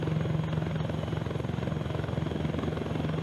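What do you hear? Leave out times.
T129 ATAK attack helicopter running: a steady drone with a constant low hum.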